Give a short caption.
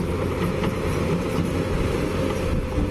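Caterpillar 320D hydraulic excavator working: its six-cylinder diesel engine runs steadily under load with a steady whine above the rumble, and scattered knocks as the bucket digs into stone and soil.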